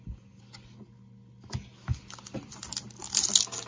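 Trading cards being handled, with a few scattered light taps and clicks, then from about three seconds in the rising crinkle of a trading-card pack wrapper being worked open.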